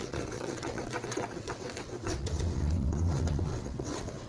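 Eraser rubbing back and forth over the gold contacts of a desktop RAM module: a quick, faint run of small scratching ticks. It is cleaning the contacts for a suspected poor memory contact. A low rumble rises and fades in the middle.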